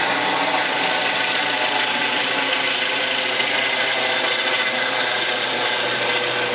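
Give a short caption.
Eurocopter EC135 rescue helicopter lifting off and climbing away: the loud, steady noise of its rotor and twin turbine engines, with a steady turbine whine running through it.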